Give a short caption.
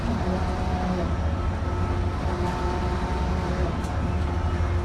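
A city bus driving, heard from inside the cabin.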